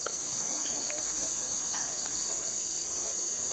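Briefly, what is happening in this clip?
Crickets chirping in a steady high-pitched chorus, with scattered light clinks and knocks of dishes and utensils.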